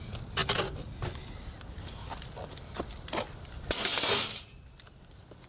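BMX bike being handled and ridden on asphalt: metallic clinks and rattles from the bike, then a short scraping rush about three and a half seconds in.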